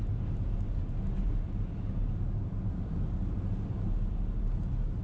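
Car driving on a wet road, heard from inside the cabin: a steady low rumble of tyres and engine.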